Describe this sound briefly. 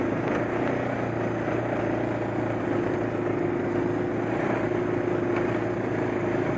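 ATV engine running steadily at a nearly constant pitch, heard close up from the quad being ridden, over a rushing haze of wind and tyres on a gravel trail.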